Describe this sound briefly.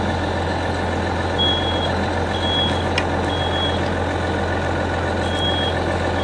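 Smoke alarm sounding in the standard three-beep pattern: three short high beeps, a pause.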